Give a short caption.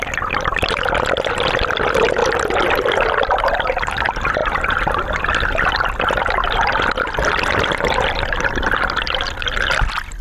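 Water rushing, bubbling and churning around a GoPro camera housing dragged through the river on a fishing line with a hooked sturgeon.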